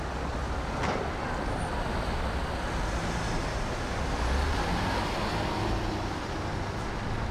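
Steady city street traffic: car engines running and passing at low speed, mostly a low, even sound with no single standout rev.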